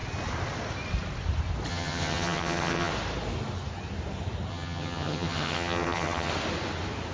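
Sea waves washing on a sandy beach, swelling and fading every few seconds, with wind buffeting the microphone.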